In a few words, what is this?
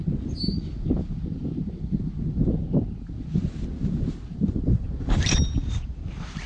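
wind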